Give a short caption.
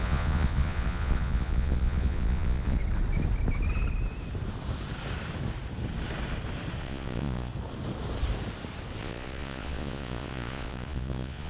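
Wind rushing over a head-mounted GoPro microphone during a ski run, mixed with the hiss and scrape of skis on packed snow.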